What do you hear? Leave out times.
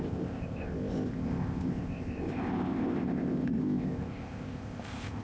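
A motor vehicle's engine running at a steady pitch.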